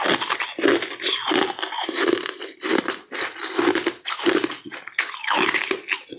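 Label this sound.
ice chewing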